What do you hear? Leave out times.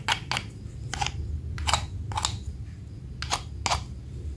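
Knife cutting fruit: a long run of short, crisp cuts and taps in irregular clusters.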